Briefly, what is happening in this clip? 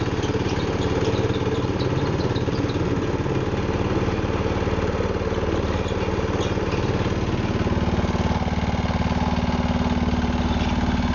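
Small single-cylinder horizontal engine running steadily, coupled to and driving a rice huller.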